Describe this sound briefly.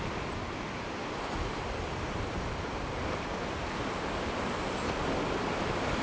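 Steady rush of ocean surf breaking against rocky sea cliffs, with wind on the microphone.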